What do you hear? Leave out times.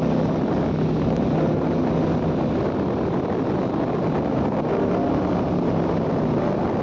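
Steady engine and road noise of a moving motorcycle, with wind rushing over the microphone.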